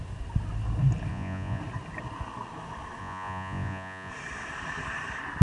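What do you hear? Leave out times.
Muffled underwater sound through a camera's waterproof housing.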